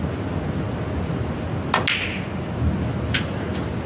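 A snooker shot: the cue tip strikes the cue ball and, a split second later, the cue ball clicks into an object ball, about two seconds in. A few faint knocks of the balls follow near the end, over the hush of the arena.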